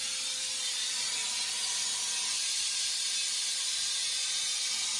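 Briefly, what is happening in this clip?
Steady hiss with a faint steady hum-like tone underneath.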